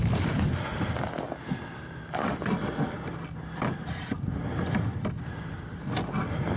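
Footsteps and rustling in dry grass close to the microphone, with scattered crunches and knocks.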